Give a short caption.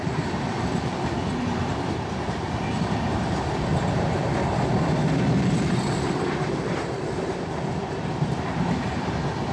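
Two express trains running at speed side by side on parallel tracks, heard from a coach doorway: a steady, loud rumble of wheels on rail, with the clickety-clack of wheels passing over rail joints.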